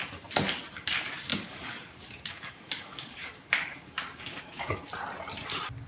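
A golden retriever making a series of short, sharp snorts at irregular intervals, roughly one or two a second, while nosing and pawing at a sour lemon slice.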